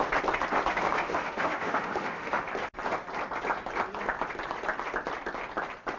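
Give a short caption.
Audience applauding, a dense run of many hands clapping.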